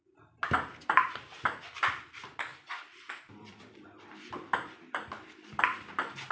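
Table tennis rally: the ball clicks sharply back and forth off the paddles and the table, about two hits a second, starting about half a second in after a brief near-silence.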